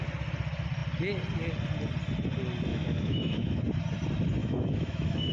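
A vehicle engine running steadily while on the move along a road, with a rapid, even low pulsing.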